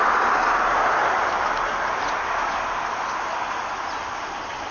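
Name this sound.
vehicle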